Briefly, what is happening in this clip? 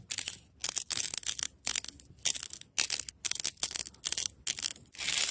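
Thick slime squished and pressed under the fingers, with soft irregular squelches.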